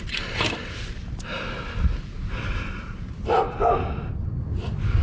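A dog barking twice in quick succession about three and a half seconds in, with a sharp click about half a second in.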